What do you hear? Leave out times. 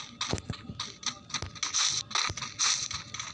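A run of sharp clicks.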